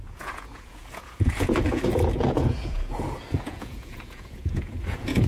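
People getting into a car's front seats: a thud about a second in, then a low steady rumble under muffled voices.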